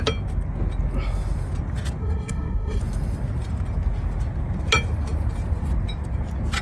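Scattered metallic clicks and clinks as a stuck rear brake pad on a 2010 Hyundai Elantra is worked at by hand in its caliper bracket. One sharp click about five seconds in is the loudest, over a low steady background hum.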